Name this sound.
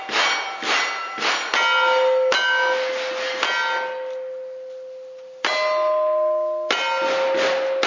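gunshots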